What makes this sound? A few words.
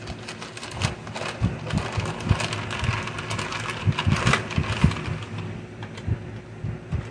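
plastic bag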